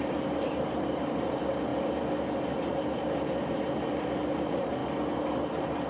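Class 156 diesel multiple unit standing with its underfloor Cummins diesel engine idling, a steady hum heard from inside the carriage.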